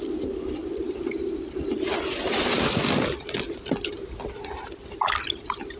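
Plastic tarpaulin rustling and crinkling as it is pulled back from a small tarp-lined pool of live baitfish, loudest about two to three seconds in. Near the end a hand splashes into the water, groping for a baitfish.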